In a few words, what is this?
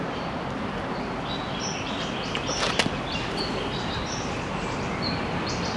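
birds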